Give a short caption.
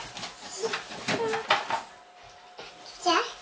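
A young girl's wordless voice sounds close to the microphone, mixed with rustling and knocking as the camera is handled.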